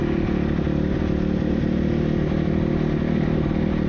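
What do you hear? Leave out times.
Dirt bike engine running while being ridden.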